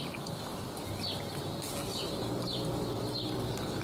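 A bird chirping repeatedly outdoors, short falling notes about once a second, over faint background noise.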